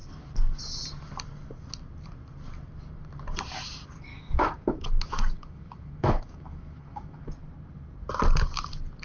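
A cardboard shipping case being unpacked: short rustling and tearing stretches and several sharp knocks as cardboard boxes are handled.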